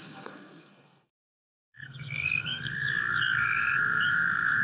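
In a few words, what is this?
frogs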